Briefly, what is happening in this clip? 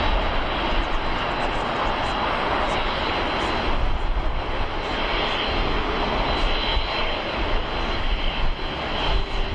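Boeing 747 jet engines running at taxi power as the airliner rolls along the taxiway: a steady rushing roar with a thin high turbine whine.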